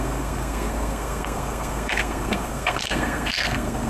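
Small clicks and scrapes from carbon-fibre frame parts and a tiny screw being handled: a sharp click at the start, a light tick about one and a half seconds in, then a few short clicks and scrapes a little after two seconds and again around three seconds and three and a half seconds.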